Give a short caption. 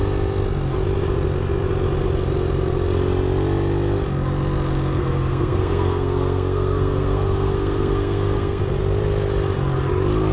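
Pit bike engine running under way at a steady cruising speed, its pitch dipping and picking up again a few times as the throttle is eased off and reopened.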